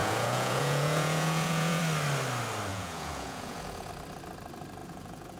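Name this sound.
car engine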